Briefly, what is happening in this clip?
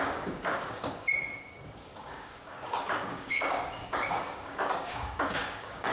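Table tennis rallies: the celluloid ball clicking in quick succession off the rubber-faced paddles and the table top.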